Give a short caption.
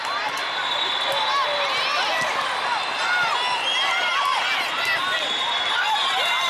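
Din of a busy multi-court volleyball hall: many voices chattering and calling out, with sneakers squeaking on the sport-court floor and volleyballs bouncing and being struck.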